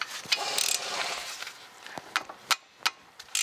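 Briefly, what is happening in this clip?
Socket wrench on the 17 mm brake caliper bracket bolts as they are broken loose: a few short scraping, ratcheting bursts and scattered sharp metal clicks.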